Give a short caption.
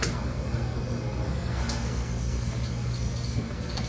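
Hydromassage bed's pump running with a steady low hum.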